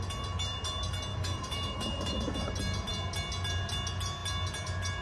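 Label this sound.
crossing bell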